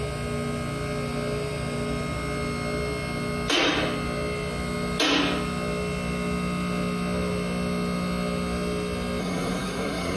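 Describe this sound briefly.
MaxJax M6K lift's electric hydraulic pump running with a steady hum as it raises the car. The posts' safety locks snap into place on the way up.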